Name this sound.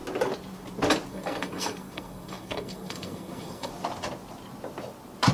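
knocks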